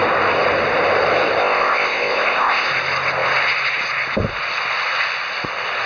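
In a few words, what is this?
turboprop aircraft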